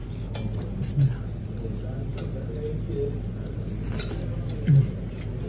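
Restaurant background: a steady low hum under distant chatter of other diners, with a few short clinks of cutlery and plates.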